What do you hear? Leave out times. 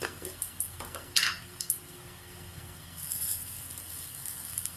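Whole spices dropped into hot oil in a metal pot, sizzling loudly at once.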